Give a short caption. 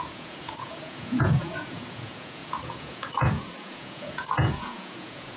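Computer mouse buttons clicking at irregular intervals, about eight or nine sharp clicks, several in quick pairs.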